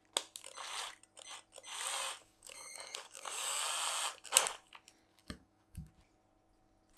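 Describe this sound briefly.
Hand work on a guitar at the bench: scattered clicks and knocks with several short scraping or rubbing strokes.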